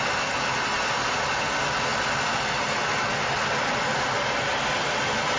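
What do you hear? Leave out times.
Jet engines running, a steady, unchanging rush with a faint high whine.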